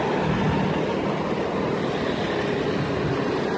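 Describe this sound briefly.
Street traffic noise heard while riding along a road: a steady rush of motorcycle and car engines and tyres.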